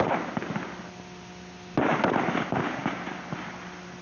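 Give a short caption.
Rifle fire from several M16 rifles on a firing range.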